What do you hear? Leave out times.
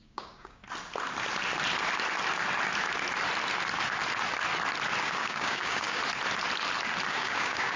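Audience applauding.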